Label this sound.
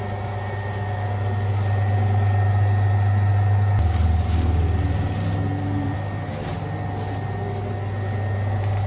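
dough mixer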